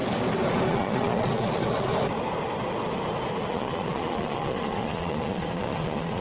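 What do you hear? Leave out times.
Passenger trains running past station platforms, wheels rolling and clattering over the rails, in abruptly cut segments.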